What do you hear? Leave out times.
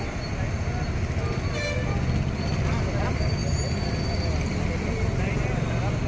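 Busy city street: traffic noise with vehicle horns honking over the voices of a crowd talking.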